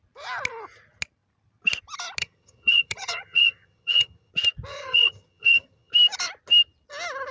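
A female teetar (partridge) calling: a quick run of short whistled notes, roughly two a second. Each note is a sharp high pip with a falling slur beneath it.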